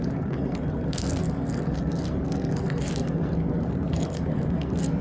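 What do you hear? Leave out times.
Damp grated soap shavings crunching and crackling as bare hands squeeze them tightly into a soap ball, in irregular small crackles over a steady low hum.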